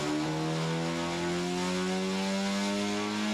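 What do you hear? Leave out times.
Honda Civic Type R FL5's turbocharged 2.0-litre four-cylinder with an aftermarket intake and exhaust, run hard on a chassis dyno during tuning.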